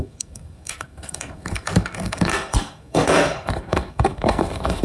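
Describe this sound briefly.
Hand-work noises: irregular bursts of tearing and rustling with sharp knocks, in a small room.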